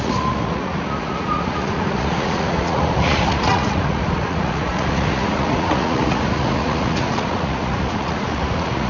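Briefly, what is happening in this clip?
Steady city street traffic noise from passing cars.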